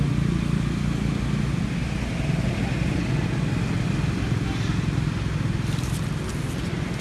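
An engine running steadily, a low even hum, with a few sharp clicks near the end.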